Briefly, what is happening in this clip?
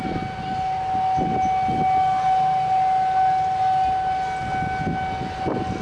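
Level-crossing warning siren sounding one unbroken steady tone, over the engines of passing motorcycles.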